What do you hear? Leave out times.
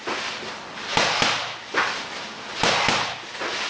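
Boxing gloves punching a Thai pad.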